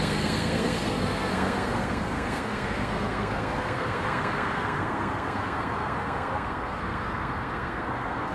Downtown Commercial, Calgary, AB, Canada - street noise